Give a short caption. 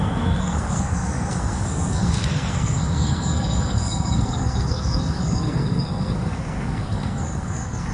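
Outdoor ambience.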